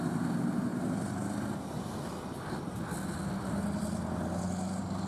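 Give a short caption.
Engines of Scania show trucks running through open exhaust pipes as the trucks drive past one after another, the deep rumble swelling and falling as they rev.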